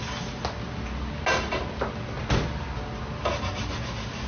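Kitchen handling sounds at the stove while chicken wings are being seasoned: rubbing and a few sharp knocks and clatters of containers and dishware, the loudest about one and a half and two and a half seconds in, over a low steady hum.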